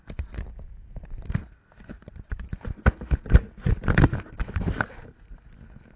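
Handling noise from a worn action camera being taken off or moved about: a dense clatter of knocks, taps and rubbing right on the microphone, loudest in the middle, dying away about five seconds in.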